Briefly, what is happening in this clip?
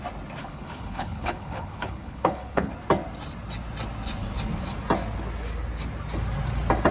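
Irregular knocks and clicks of hand tools on metal car parts, some sharper and louder than others, over a low rumble.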